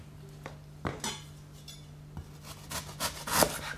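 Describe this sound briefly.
A kitchen knife chopping rhubarb stalks on a wooden cutting board.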